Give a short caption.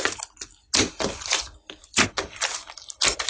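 Glossy slime mixed with clay and glitter being stretched, folded and squeezed by hand, giving many sharp, irregular clicking pops and wet crackles.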